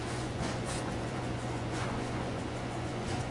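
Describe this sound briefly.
Steady indoor room tone with a constant low hum, like a household appliance or air handler running, and a few faint clicks.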